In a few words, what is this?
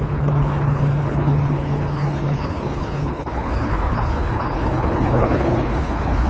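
traffic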